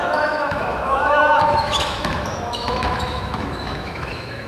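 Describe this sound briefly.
Basketball bouncing on an indoor court amid players' voices calling out, in a large reverberant sports hall.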